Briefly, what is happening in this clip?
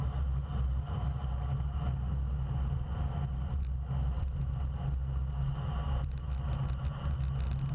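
Steady wind rumble on the microphone of a camera riding on a racing road bike, mixed with tyre and road noise, running without letup.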